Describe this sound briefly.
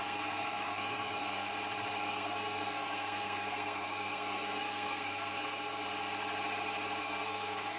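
Chinese mini lathe running under power, its motor and gear train giving a steady whine of several tones.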